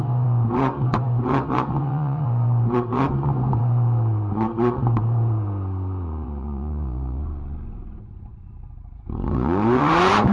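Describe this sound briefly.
Ford Mustang EcoBoost's 2.3-litre turbocharged four-cylinder, through a Magnaflow axle-back exhaust, revved repeatedly while stationary: a rapid series of short throttle blips and a few longer revs, each falling back toward idle.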